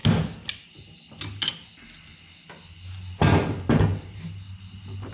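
Hand-work noises from taking apart a Makita angle grinder's gear head: a handful of sharp knocks and clicks as the screwdriver, small screws and the grinder housing are handled and set down on the workbench. The loudest knock comes about three and a half seconds in.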